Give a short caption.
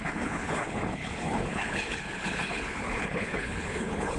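Passenger train running at speed, heard close at an open carriage window: a steady rumble and rush of wheels on rail, with the clickety-clack of rail joints.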